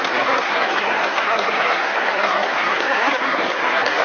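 Audience applauding: a dense, steady clapping of many hands that keeps on without a break.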